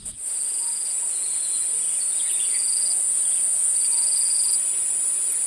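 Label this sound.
insect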